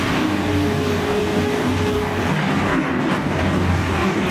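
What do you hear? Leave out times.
Diesel engine and hydraulics of a Volvo crawler excavator working steadily through a dig-and-load cycle, with a Volvo articulated dump truck's engine running beside it. The engine note rises and falls slightly as the machine works.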